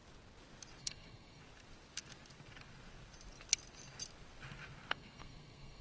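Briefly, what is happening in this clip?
Sporadic light clinks of metal climbing gear (carabiners, cams and nuts racked on a harness) jostling as the climber moves, with a few soft knocks and scuffs against the rock.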